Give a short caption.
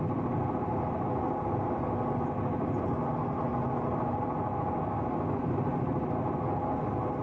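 Logan 825 metal lathe running steadily, its motor, belt drive and spindle whirring as the cutter turns a piece of chisel steel.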